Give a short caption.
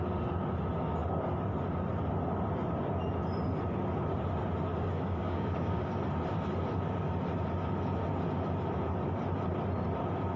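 Siemens Inspiro metro train running through a tunnel, heard from inside the front car: a steady rumble of wheels on rail with a few steady high tones over it.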